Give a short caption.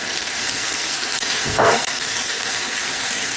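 Meatballs of ground beef and Italian sausage frying in a skillet, a steady sizzle.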